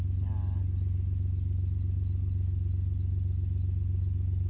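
Car engine idling steadily, heard inside the cabin as a deep even hum with a fast regular pulse. A brief wavering tone sounds about half a second in.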